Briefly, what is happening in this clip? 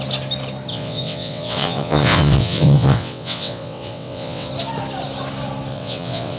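Small birds chirping repeatedly.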